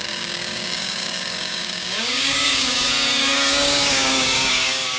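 Two-stroke racing snowmobile engines running at the start line. About one and a half seconds in, one launches and its engine revs up sharply and gets louder, holding high revs before easing near the end.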